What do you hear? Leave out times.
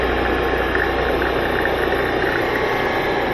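Electric high-pressure washer's motor and plunger pump running steadily with a constant hum. The pump builds only about 100 bar instead of the 200 it should, which the repairer suspects is a faulty pressure regulator.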